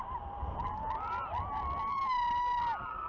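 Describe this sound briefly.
Several riders screaming and yelling together on a spinning thrill ride in motion.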